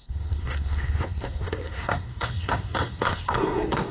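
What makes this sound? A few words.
chopping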